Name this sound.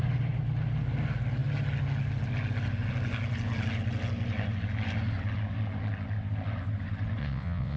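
aircraft engine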